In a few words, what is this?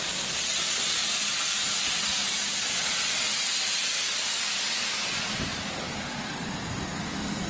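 steam locomotive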